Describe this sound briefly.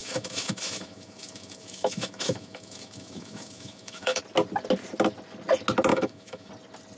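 Dry seasoning shaken from plastic shaker bottles onto a raw steak on aluminium foil: irregular light pattering of granules and rattling of the shakers, with a few sharper ticks.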